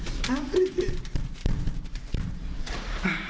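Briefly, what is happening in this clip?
Loud, jumbled thumps and knocks over a rumbling din, as of a scuffle with the camera being knocked about.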